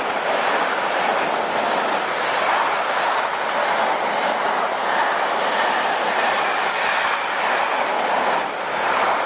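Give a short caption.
Class 66 diesel-electric locomotive with its EMD two-stroke engine passing at speed with a container freight train.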